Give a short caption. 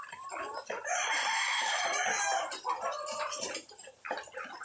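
A flock of caged white laying hens clucking and calling continuously.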